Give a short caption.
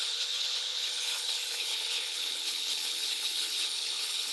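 Electric angle grinder grinding a steel bolo blade: a steady motor whine under the hiss of the disc on the steel.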